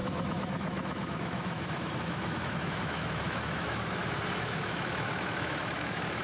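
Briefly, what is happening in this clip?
Engines of several vintage farm tractors running as they drive past one after another.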